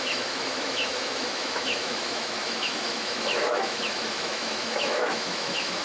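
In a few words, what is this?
cat door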